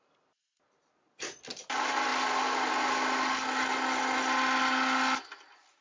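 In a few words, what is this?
drill press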